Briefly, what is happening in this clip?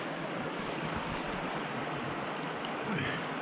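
Steady rush of a small trout stream's water running over riffles.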